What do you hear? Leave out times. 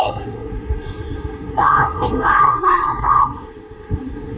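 A young boy singing in a high voice: short phrases of held notes with pauses between them.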